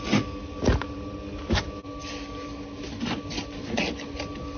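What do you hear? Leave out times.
Sharp knocks of a mason's metal tool striking stone as a stone wall is built: a few scattered strikes.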